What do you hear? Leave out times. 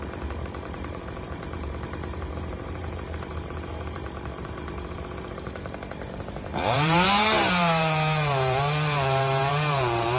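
A chainsaw runs at a steady idle.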